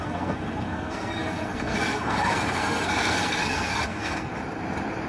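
Terex RH30F hydraulic mining excavator running under load as its Xcentric XR80 ripper works into the rock face: a steady, loud rattling machine noise over the diesel engine, growing harsher for a couple of seconds in the middle.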